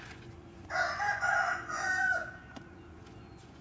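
A rooster crowing once, starting about a second in and lasting about a second and a half.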